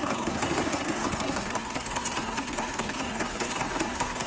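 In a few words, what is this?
forklift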